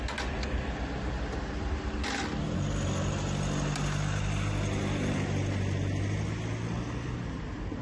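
Sharp metal clicks and a short clatter from a manual wheelchair being handled and taken apart. A low vehicle engine hum swells from about two and a half seconds in and fades away near the end.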